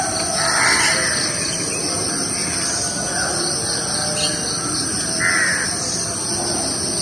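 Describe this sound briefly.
Crows cawing several times in the background over a steady high hiss.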